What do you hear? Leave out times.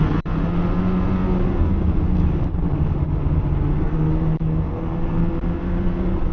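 Snowmobile engine running while riding, its pitch rising and falling several times as the throttle opens and eases off, over a steady low rumble of wind on the microphone.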